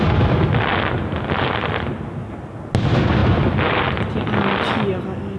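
Fireworks display: a dense, continuous rumble of shell bursts with several swells of crackling, cutting in suddenly just after the start. One sharp bang about two and a half seconds in is the loudest moment.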